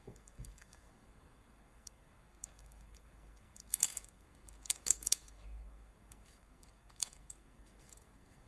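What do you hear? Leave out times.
Stainless steel watch bracelet and clasp of a Seiko solar chronograph handled on the wrist: a few soft knocks.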